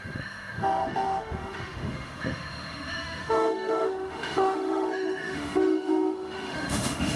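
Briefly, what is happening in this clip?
Amtrak locomotive horn sounding a series of chord blasts for a road crossing.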